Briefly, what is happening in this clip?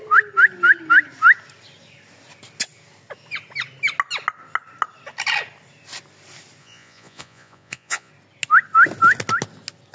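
Rose-ringed parakeets calling: short rising chirps in quick runs of three to five, with sharp clicks scattered throughout.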